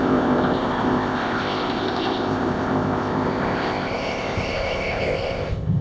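Heavy vehicle traffic or a passing train making a loud, steady rumble, with a faint high squeal in the last few seconds; the sound cuts off abruptly just before the end.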